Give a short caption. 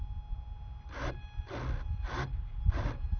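Wind buffeting the microphone in a low rumble.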